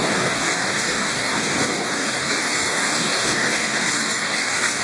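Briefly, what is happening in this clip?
Heavy thunderstorm rain pouring down in a steady dense hiss.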